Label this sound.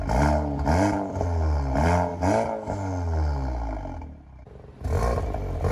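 car exhaust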